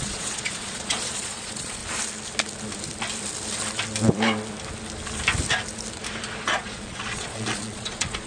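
Wasps buzzing around their nest: a steady hum with scattered rustles and clicks. About halfway through the buzz swells and bends in pitch.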